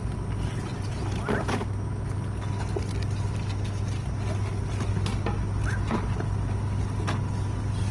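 A few light clicks and knocks from monks' alms bowls being handled as food is put in. The sharpest comes about five and a half seconds in, over a steady low hum.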